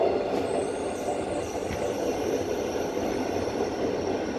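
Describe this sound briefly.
Electric commuter train running on the track, heard from inside the rear cab: a steady rumble of wheels on rail.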